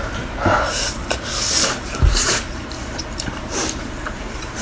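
Spicy instant noodles being eaten with chopsticks: several short, soft slurps and breaths, with a dull bump about two seconds in.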